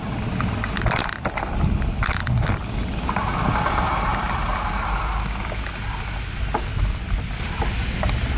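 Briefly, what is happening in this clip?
Riding noise on a bicycle-mounted camera: a steady wind rumble on the microphone, with the bike rattling and ticking over the paving and passing road traffic.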